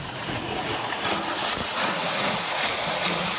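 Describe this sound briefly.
Prewar Lionel 616 Flying Yankee O gauge tinplate train running on the track, its motor and wheels whirring with rapid clicks from the rails.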